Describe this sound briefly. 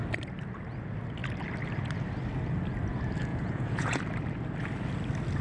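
Wind buffeting the microphone over open sea water, with water lapping and a few short sharp splashes.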